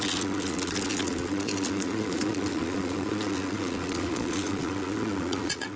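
Knife cutting through the crisp cornflake crust of a shallow-fried sandwich, giving a scattered series of short dry crunches and crackles over a steady low hum.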